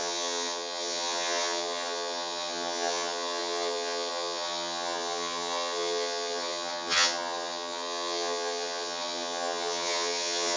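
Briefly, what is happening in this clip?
Bench grinder running with a wire wheel, humming steadily while small metal vise parts are held to it; the wire scrubs against the metal in spells, adding a hissing rasp.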